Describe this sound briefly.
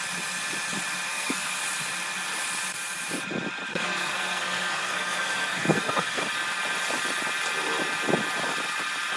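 Sandpaper held by hand against a wood vessel spinning on an electric wood lathe.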